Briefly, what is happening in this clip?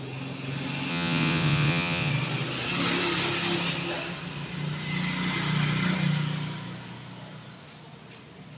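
Motor vehicles passing by.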